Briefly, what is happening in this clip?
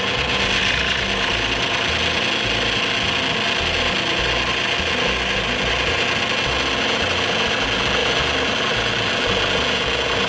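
WEN scroll saw running, its blade cutting arcs through a wooden CO2 car blank as the block is fed along the curve.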